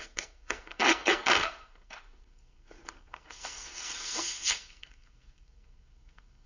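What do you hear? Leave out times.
Hands working a slime-filled latex balloon.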